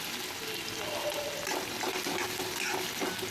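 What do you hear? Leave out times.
Sliced onions sizzling in hot oil in a metal kadai, stirred with a spatula that scrapes and clicks against the pan now and then.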